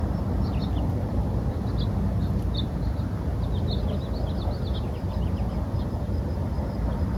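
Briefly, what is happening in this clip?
Small birds chirping in scattered short, high notes over a steady low background rumble of ambient noise.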